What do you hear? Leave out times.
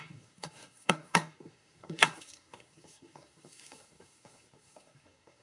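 Small plastic toys being handled: irregular clicks and taps of plastic on plastic and on the table.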